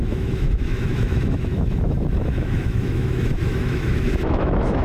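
Gale-force wind buffeting the microphone as a deep, continuous rumble, with a rotary snowblower truck running and blowing snow under it. About four seconds in, the sound changes to a rougher, hissing wind.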